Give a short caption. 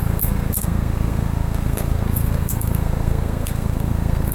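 Scattered small clicks and ticks of a small screwdriver prying an adhered webcam board off the plastic mount of a laptop display lid.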